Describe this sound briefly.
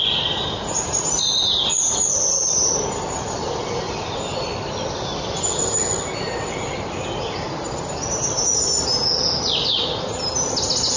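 Many small birds chirping and giving rapid high trills, overlapping one another over a faint steady hiss.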